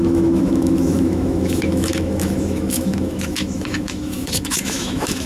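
Light, scattered clicks and taps of hands handling the plastic and metal parts of an RC drift car, about a dozen from one and a half seconds in, over a steady low hum that slowly fades.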